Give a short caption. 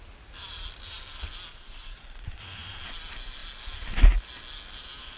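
Electric downrigger lowering its weight, the cable paying out off the spool with a mechanical run that stops and starts. A few sharp knocks cut through it.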